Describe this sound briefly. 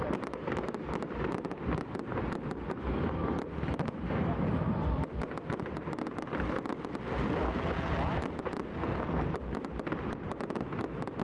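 Fireworks display: a continuous, rapid barrage of aerial shell bursts, bang after bang.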